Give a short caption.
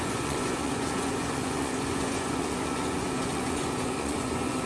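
John Deere 9510 combine running steadily under load as it harvests oats: a loud diesel engine and threshing drone with a held whine.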